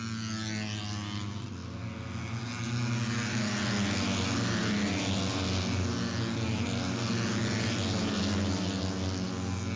Silverstone Circuit, Towcester, UK - british motorcycle grand prix ... 2021
moto three free practice three ... copse corner ... dpa 4060s to MixPre3 ...
28 August 2021, 09:00